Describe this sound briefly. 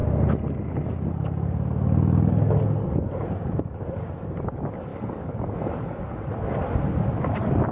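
Longboard wheels rolling on asphalt with wind buffeting the microphone.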